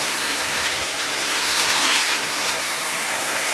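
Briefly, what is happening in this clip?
Tractor-driven hammer mill grinding dry corn stalks into fodder: a loud, steady rushing machine noise with the tractor engine's hum beneath it.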